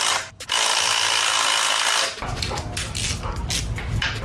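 Cordless impact driver backing out oil pan bolts: a short burst, then a steady run of about a second and a half. Lighter scattered clicks and knocks of hand tools follow.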